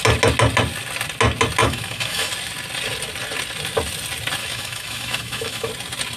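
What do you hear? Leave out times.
Sardine mixture sizzling in a ceramic-coated frying pan on a gas burner while a metal spatula stirs and scrapes it.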